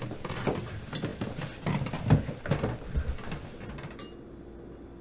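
A child's muffled vocal noises and scuffling at a dinner table while food is forced into her mouth, in uneven bursts for about four seconds. Then it goes quiet, with faint clinks of spoons against ceramic bowls.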